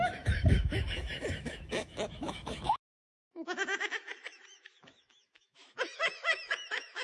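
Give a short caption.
People laughing hard in rapid repeated bursts.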